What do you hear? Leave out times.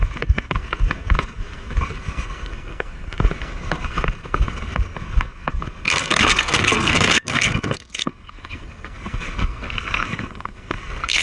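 A dog trotting on desert gravel, heard through a camera strapped to his head: a fast, steady patter of footfalls and the mount jostling.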